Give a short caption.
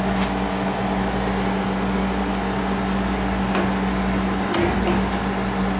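Motor-driven honey extractor spinning honeycomb frames, a steady hum.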